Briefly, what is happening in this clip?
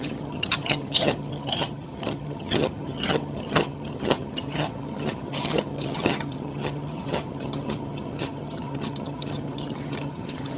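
Close-miked eating: bites and crunchy chewing in irregular clusters of sharp crackles, with scraping and rustling as hands reach into plastic food trays, over a steady low hum.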